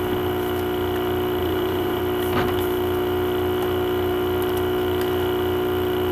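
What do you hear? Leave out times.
Steady electrical hum made of several fixed tones.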